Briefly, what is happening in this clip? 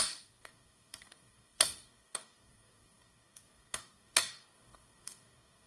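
A couple of dozen sharp, irregular taps on the wrist pin of a Honda CR125 two-stroke piston, knocking the pin out so the piston comes off the connecting rod. The taps come in two flurries, with a few scattered ones after.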